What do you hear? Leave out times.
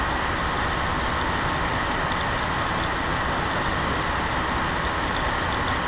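Steady, even hiss of room noise picked up by a webcam microphone, with no distinct events.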